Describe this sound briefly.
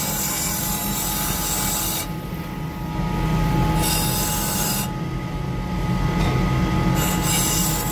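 Electric polishing spindle running with a steady hum while a turquoise-inlaid copper cup is pressed against its spinning pad, giving a harsh rubbing hiss.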